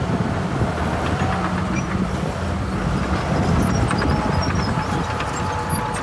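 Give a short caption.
Heavy earthmoving machine's diesel engine running steadily under load.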